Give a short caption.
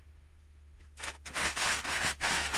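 Loose plastic Lego bricks rattling and clattering as a hand rummages through a plastic tub of mixed pieces.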